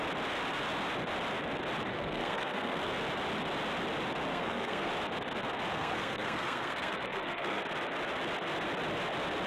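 Loud, steady wind noise and rumble on a rider's camera aboard a Rebel Yell wooden roller coaster train running over its final stretch of track.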